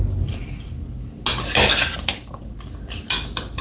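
Metal spoon stirring sliced cucumbers in dressing in a plastic mixing bowl, with a few scattered clinks of the spoon against the bowl, the sharpest about one and a half seconds in.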